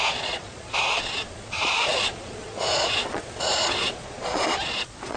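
Harris's hawk giving harsh alarm calls, six in a row about once a second, as the group goes on alert at a trespasser.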